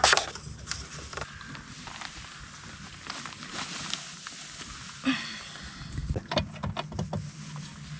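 Clicks and knocks of hands handling tools and parts while servicing an outboard motor: a sharp click about a third of half a second in, then scattered small clicks and a few dull knocks, over a faint steady low hum.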